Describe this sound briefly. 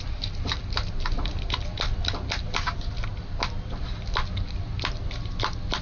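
A slotted steel spoon clicking and scraping against a stainless steel bowl while it mashes boiled potato into boiled chickpeas, in quick irregular clicks. A low steady hum runs underneath.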